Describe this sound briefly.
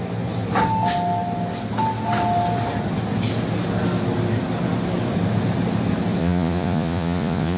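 MTR metro train car coming to a stop in a station.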